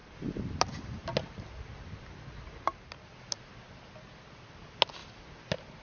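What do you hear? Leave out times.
About nine sharp, irregularly spaced clacks of field hockey sticks striking the hard ball, and of the ball hitting the goal and the goalkeeper's gear.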